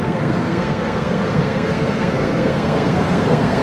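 Steady rushing outdoor background noise with faint voices in it.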